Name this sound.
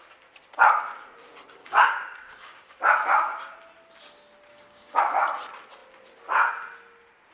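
dog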